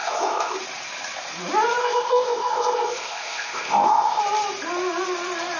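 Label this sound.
macaw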